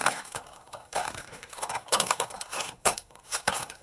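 Thin vacuum-formed plastic sheet crackling and clicking irregularly as it is flexed back and forth by hand, working a scored fairing free along its curved edge.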